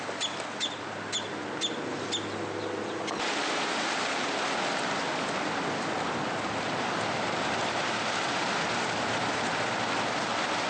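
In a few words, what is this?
bird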